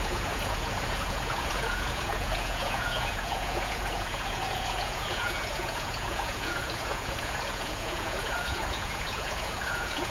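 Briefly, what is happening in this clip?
Shallow river running and trickling over its bed.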